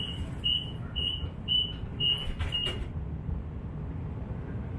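Inekon Trio streetcar's door warning beeper sounding a high beep a bit under twice a second, stopping about three seconds in with a clatter of the doors closing, over the car's steady low hum.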